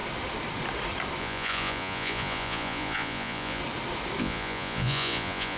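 Plastic CD jewel case being handled: a few faint clicks and one sharp click about three seconds in, over a steady hiss. Near the end comes a short sniff.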